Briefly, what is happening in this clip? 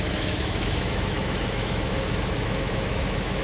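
John Deere 850K crawler dozer's diesel engine running steadily, heard close at the open engine compartment.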